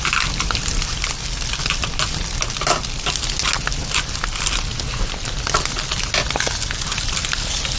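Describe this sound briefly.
Wood fire crackling.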